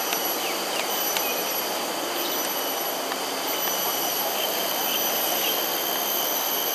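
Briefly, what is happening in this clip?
Steady outdoor insect chorus: several continuous high-pitched buzzing tones held without a break, over a low even background hiss.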